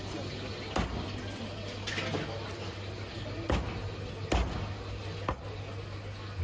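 Heavy Chinese cleaver chopping poached chicken on a thick wooden chopping block: five sharp chops at uneven intervals, over a steady low hum.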